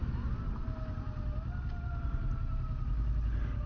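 Kawasaki Versys 650's parallel-twin engine running under a steady low rumble of engine and wind as the bike rolls through traffic. A thin whine rises about half a second in and then slowly falls.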